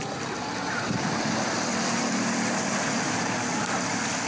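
15 hp Honda four-stroke outboard on an aluminium boat pulling away under power. The engine hum grows louder over the first two seconds, under a steady hiss of wake water and wind on the microphone.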